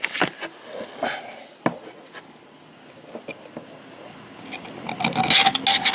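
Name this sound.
can opener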